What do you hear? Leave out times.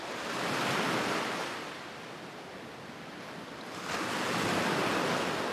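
Sea waves breaking and washing up the shore.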